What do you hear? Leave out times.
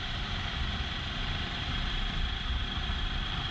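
Motorcycle under way at a steady pace: a steady mix of engine rumble, road noise and wind on the microphone.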